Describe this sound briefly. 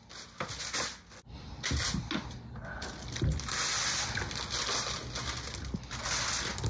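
Parchment paper crinkling and rustling under a rack of raw pork ribs as hands move, flip and rub the slab.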